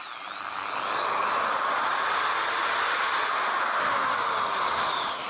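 Buildskill Pro corded hammer drill motor running free with no load. Its whine dips briefly near the start, then holds steady, and starts to wind down near the end.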